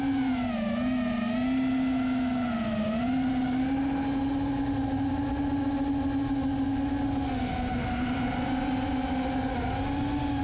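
Brushless motors and 5-inch propellers of an Impulse RC Alien FPV racing quadcopter, recorded on board in fast low flight: a loud, steady whine that dips in pitch briefly about a second in and again around three seconds in, over a rush of wind noise.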